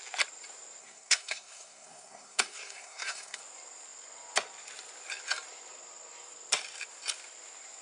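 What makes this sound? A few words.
chopping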